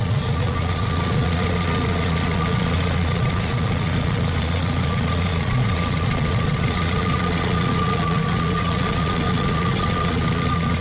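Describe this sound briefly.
Fairmont A4-E railroad gang car's engine idling steadily, with a thin steady whine above the engine note.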